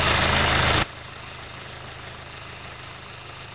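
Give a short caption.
A 2019 SsangYong Rexton Sports 2.2 diesel engine cranking on the starter.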